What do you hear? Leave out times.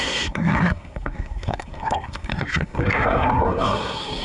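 Diver breathing underwater through a hookah regulator fed by a surface air compressor.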